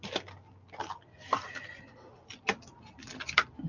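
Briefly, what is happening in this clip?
Scattered light clicks, taps and rustles of card and plastic being handled on a cutting mat, as card pieces are slid aside and a clear-stamp sheet in its plastic packaging is picked up.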